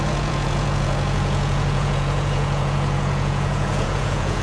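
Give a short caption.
Narrowboat's inboard diesel engine running steadily at cruising speed, a low even hum.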